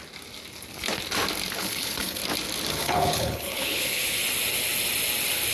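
Novatec D792SB rear hub freewheeling with the wheel turning on a bike stand: a few handling clicks, then about halfway in a soft, even, fast buzz of the freehub pawls sets in. The buzz is muted, which the owner puts down to the heavy grease packed inside the freehub body.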